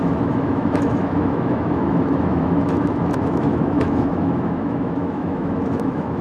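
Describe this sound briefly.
Steady road noise heard inside a car moving at highway speed: tyre and engine drone on a wet road, with scattered light ticks.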